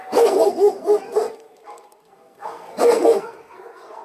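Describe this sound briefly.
Dogs barking in shelter kennels, almost without a break.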